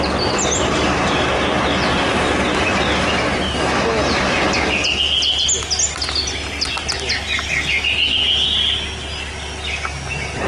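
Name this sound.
balloon burner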